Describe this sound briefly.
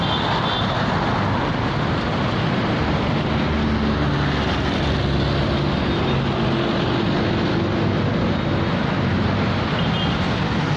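Steady vehicle engine and traffic noise on a busy city street, with no break.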